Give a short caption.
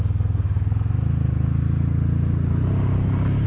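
Motorcycle engine running under way.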